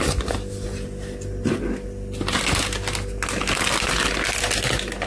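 Plastic product packaging crinkling as it is handled, with scattered light clicks and rustles. The crinkling is heaviest from about two and a half to five seconds in.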